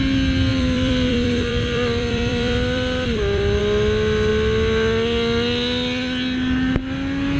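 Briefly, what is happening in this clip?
Triumph Street Triple 675's inline three-cylinder engine with a custom exhaust, heard from on board at track speed: the note climbs under hard acceleration and steps down at each upshift.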